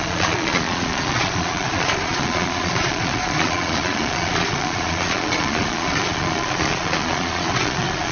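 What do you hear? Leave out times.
Triangle nylon mesh tea bag packing machine running: a steady mechanical clatter with many small rapid clicks over a constant hiss-like noise.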